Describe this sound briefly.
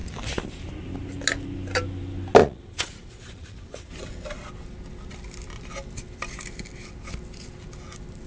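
Trading card box and hard plastic card cases handled on a table: a few sharp clicks and knocks.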